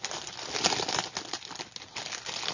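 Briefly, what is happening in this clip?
Clear plastic bags crinkling as hands rummage through a large bag of small zip-lock packets of diamond painting drills.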